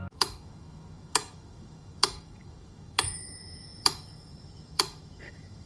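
Sharp ticks at a steady pace, a little faster than one a second, with a faint high tone held for about a second and a half near the middle.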